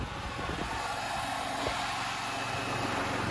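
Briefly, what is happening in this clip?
Kubota T1760 riding tractor's liquid-cooled 17 hp engine running steadily.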